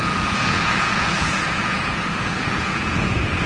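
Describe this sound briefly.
John Deere combine harvester running while cutting wheat: a steady mechanical drone with a high whine running through it.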